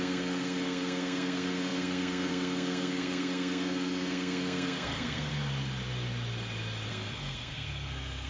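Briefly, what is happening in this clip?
Ventrac compact tractor's engine running steadily at about 3,200 rpm, driving the KC220 stump grinder's cutting disc at about 1,300 rpm with no load.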